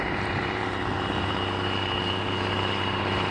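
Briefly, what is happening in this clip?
Belarus MTZ 3022 tractor's diesel engine running steadily under load while pulling a disc harrow, with a steady high whine over the engine note.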